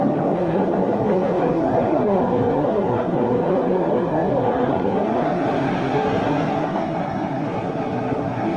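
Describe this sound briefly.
Steady rushing of sea water washing among shoreline rocks.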